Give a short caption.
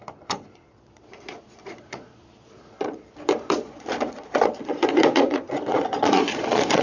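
A metal rainwater downpipe being worked on by hand with a tool: scattered clicks and taps.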